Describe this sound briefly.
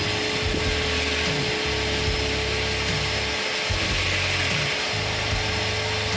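Numatic Henry Wash carpet extractor's vacuum motor running steadily with a constant hum, its wand sucking water out of a soaked carpet car mat.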